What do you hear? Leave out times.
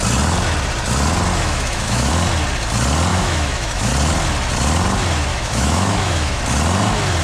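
Rebuilt 2-litre VW Type 4 air-cooled flat-four, running on a test stand through a stainless merge exhaust, being revved up and down by hand at the carburettor linkage.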